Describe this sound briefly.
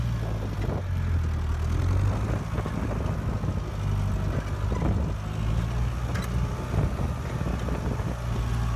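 Ford 6610 tractor's four-cylinder diesel engine running steadily while pulling a three-bottom plow through the ground.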